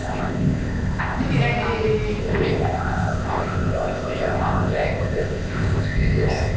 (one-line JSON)
{"title": "wolfova ulica, ljubljana - sushibar, late lunch", "date": "2014-01-10 15:47:00", "latitude": "46.05", "longitude": "14.51", "altitude": "295", "timezone": "Europe/Ljubljana"}